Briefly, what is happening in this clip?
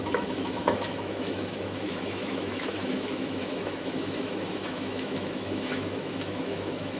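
Chopped onions frying in oil in a steel pot, stirred with a wooden spoon that knocks against the pot a few times, over a steady low mechanical hum.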